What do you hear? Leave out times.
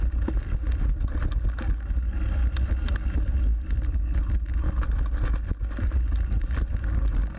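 Mountain bike descending rough dirt singletrack: heavy wind rumble on the camera microphone with constant rattling and knocks from the bike over the bumpy trail.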